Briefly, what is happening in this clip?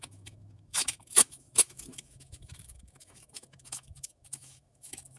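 Masking tape being smoothed onto a steel vise jaw, cut along its edge with a hobby knife and the excess peeled away: irregular crinkling, scraping and small clicks.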